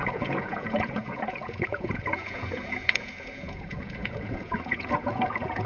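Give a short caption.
Scuba regulator exhalation bubbles heard underwater.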